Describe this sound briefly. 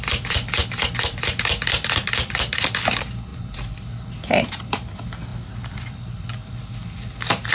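A deck of oracle cards being shuffled by hand.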